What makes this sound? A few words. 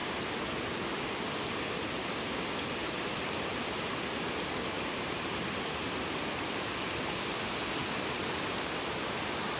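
river water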